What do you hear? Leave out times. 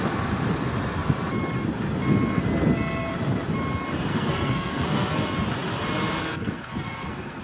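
Diesel engines of heavy earthmoving machines, a CAT 938G wheel loader and a dump truck, running.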